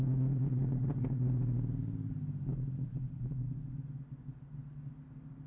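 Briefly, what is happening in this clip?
Ford FG Falcon XR6's 4.0-litre straight-six running through an aftermarket exhaust while driving.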